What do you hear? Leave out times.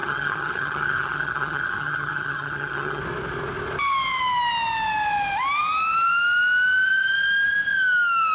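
UK fire engine sirens.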